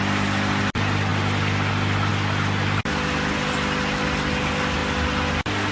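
Steady hum of aquarium air pumps and filters over a hiss of bubbling, running water. It drops out for an instant three times, and the hum's pitch mix shifts slightly after each dropout.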